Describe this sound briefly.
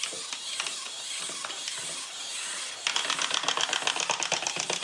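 Clockwork wind-up toys running on a tabletop: the rapid, even clicking of their spring-driven gear trains, in two spells with a quieter stretch between.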